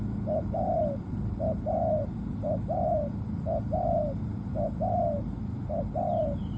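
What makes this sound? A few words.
dove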